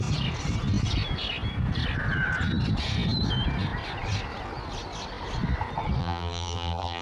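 Baya weavers chirping and chattering in many short, quick calls, with a lower call about two and a half seconds in and a low rumble underneath.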